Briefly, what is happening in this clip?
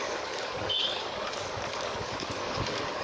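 Steady rumbling and rattling of a vehicle on the move.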